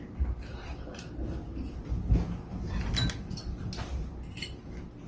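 A person chewing food close to the microphone, with scattered wet clicks and smacks, the sharpest two coming a little past three seconds and again about a second later.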